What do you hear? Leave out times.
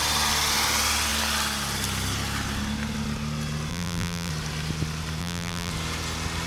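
1983 Volkswagen Golf Mk1's four-cylinder engine running at low revs and idling, heard close to the exhaust.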